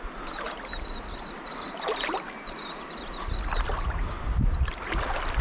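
Soft splashing and lapping of river water, with low rumbling bumps that grow from about halfway through.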